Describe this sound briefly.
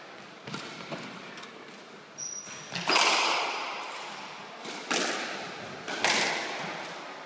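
Squash ball being struck by rackets and hitting the court walls.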